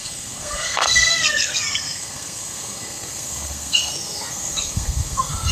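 An animal calling: one loud drawn-out call about half a second in that rises and then falls in pitch, followed by fainter short falling chirps, with a few low thuds near the end.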